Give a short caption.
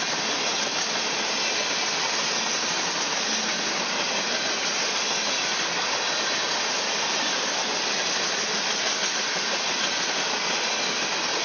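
A BNSF coal train's open-top hopper cars rolling past a grade crossing: steel wheels running on the rails make a steady, loud noise.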